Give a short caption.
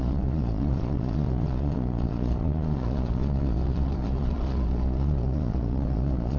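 A car driving steadily along a road, heard from on board: a continuous engine hum with road and tyre rumble.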